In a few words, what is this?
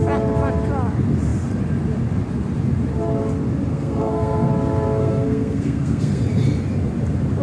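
train horn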